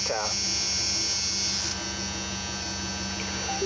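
1996 Dodge Ram 2500's engine idling with its new Thrush welded muffler, heard from inside the cab as a steady drone. A high hiss drops away about two seconds in.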